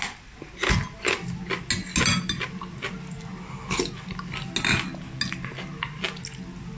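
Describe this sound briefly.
Close-up eating sounds: a man biting and chewing crunchy raw green onion and spoonfuls of bean soup.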